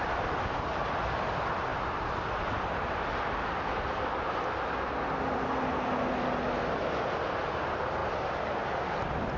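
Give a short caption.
Electric passenger trains running past at speed: a steady rushing roar of wheels on rail and air, with a faint hum that drifts slowly in pitch.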